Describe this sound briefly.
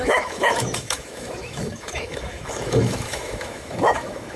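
A dog barking.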